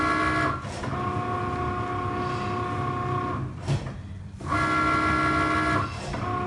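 Cricut Maker cutting machine running through a cut on faux leather, its motors giving out steady pitched tones in stretches of one to two and a half seconds with short pauses between, as the carriage moves and stops.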